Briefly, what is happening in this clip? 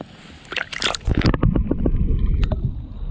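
Water sloshing and gurgling around a camera dipped under a pond's surface, heard muffled through the water, with many knocks and splashes.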